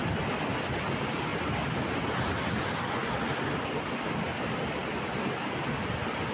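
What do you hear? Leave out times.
Large waterfall plunging onto rocks: a loud, steady rush of falling water and spray, with gusts of wind buffeting the microphone.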